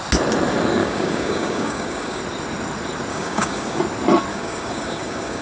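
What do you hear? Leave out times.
Scattered light clinks and knocks of cookware and a metal plate being handled on a camp kitchen table, over a steady background hum.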